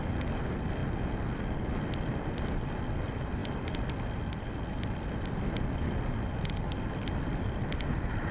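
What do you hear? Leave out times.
Steady wind noise rushing over the microphone of a camera on a moving road bike, with road rumble from the ride and scattered light clicks.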